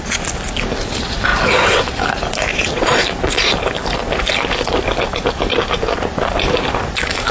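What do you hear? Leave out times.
Eating spicy chicken feet: irregular sharp crunching bites and chewing throughout.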